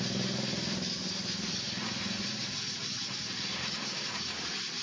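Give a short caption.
Steam cleaner nozzle spraying a jet of steam onto a car engine.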